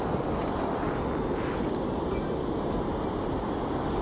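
Wind buffeting the microphone: a steady, loud rushing noise over the open water.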